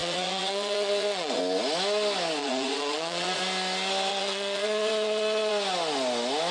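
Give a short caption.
Chainsaw cutting a tree trunk at full throttle in two long runs, its engine pitch dipping and rising as the chain bites into the wood.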